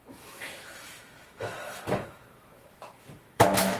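Kitchen handling sounds: a cupboard-type door opened and shut while a small cup is taken out. The sounds are a rustle, then a few knocks and clicks, with the loudest clatter just before the end.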